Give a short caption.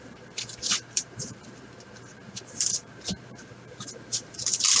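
A 2020 Certified football card pack's foil wrapper being torn open by hand.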